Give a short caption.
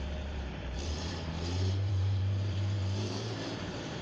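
Claas Dominator 76 combine harvester's diesel engine running steadily.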